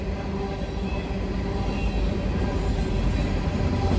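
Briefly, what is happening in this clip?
CSX freight train of covered hopper cars rolling past.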